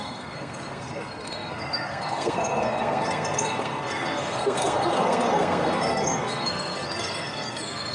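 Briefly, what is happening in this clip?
Metal-tube wind chimes ringing, with many light high tones struck at random over a steady background murmur.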